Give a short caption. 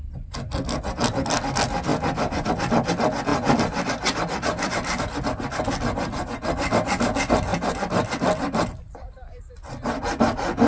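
Hand saw cutting through wood, a steady run of rasping back-and-forth strokes in several bouts with short pauses between them.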